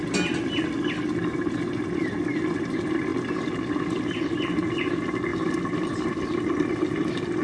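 Fish curry simmering under the lid of a covered pan on a low flame: a steady bubbling hiss that stops abruptly near the end.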